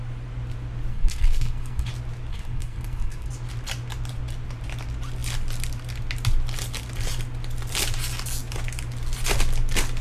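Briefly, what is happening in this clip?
Foil wrapper of a baseball card pack being torn open and crinkled by hand, in repeated short bursts of crackling and rustling over a steady low hum.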